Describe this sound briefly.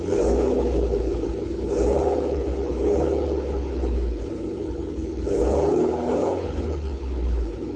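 Mitsubishi Lancer Evolution X's turbocharged 2.0-litre four-cylinder running through a titanium cat-back exhaust and catless test pipe, idling with about nine quick throttle blips that rise and fall in pitch. It has a growl, and an exhaust leak at an open oxygen-sensor bung can faintly be heard.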